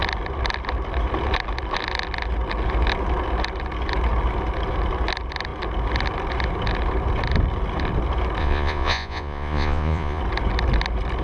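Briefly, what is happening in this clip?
Riding noise from a moving bicycle: wind rumbling steadily on the microphone and tyres rolling on a gravel trail, with frequent short clicks and rattles from bumps.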